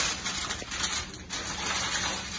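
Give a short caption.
Aluminium foil crinkling and rustling as it is folded around a salmon fillet, with a few short pauses; a low steady hum underneath.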